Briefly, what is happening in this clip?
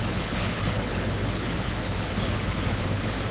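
572 cubic inch big-block Chevrolet V8 running on an engine dyno at a steady speed, a constant low drone under a loud rushing noise with no revving.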